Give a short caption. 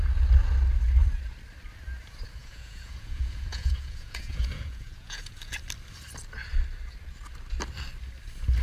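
Wind rumbling on an action camera's microphone during a snowboard run, with the hiss of the board sliding over snow.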